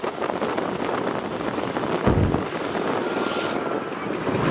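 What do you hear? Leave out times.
Wind rushing over the microphone of a moving motor scooter, with its engine and road noise underneath.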